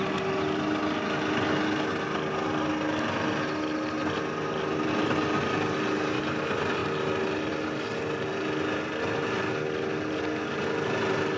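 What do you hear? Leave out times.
Electric motor of the slide-on camper's remote-controlled opening mechanism running with a steady hum.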